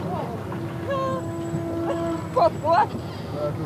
Nida, Lithuania - End of the middle peer
Recordist: Anita Černá.
Description: Recorded at the end of the peer on a sunny day. People on a boat talking, dog barking, water, birds and the sound of a boat floating. Recorded with ZOOM H2N Handy Recorder.